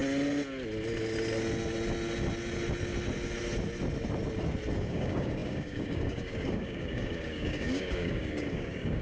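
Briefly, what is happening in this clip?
Small single-cylinder motorcycle engine accelerating through the gears.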